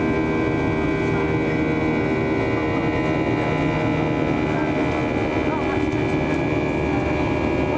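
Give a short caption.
Boeing 737-800 cabin noise heard beside its CFM56-7B turbofan engine during the climb: a steady engine rumble with several high whining tones.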